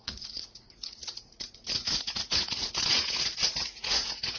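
Wrapper of a trading-card pack crinkling and tearing as it is opened by hand: a dense run of crackles that starts about a quarter second in and grows louder from about two seconds in.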